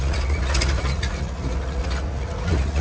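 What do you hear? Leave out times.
Ford Bronco driving slowly over a rough dirt trail, heard from inside the cab: a steady low rumble of engine and tyres with scattered knocks and rattles as the truck bounces over ruts and rocks.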